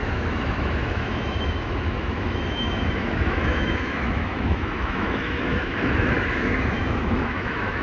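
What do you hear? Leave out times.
Intermodal freight train rolling past.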